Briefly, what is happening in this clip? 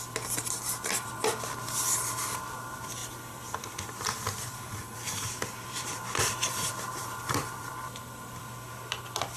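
Hard plastic toy track pieces being handled and fitted together: irregular clicks, taps and rubbing of plastic on plastic, with a few sharper snaps, over a faint steady hum.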